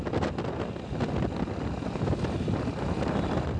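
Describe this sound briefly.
Loud, gusty wind buffeting the microphone over the steady rumble of engine and tyres from a vehicle driving along a paved road.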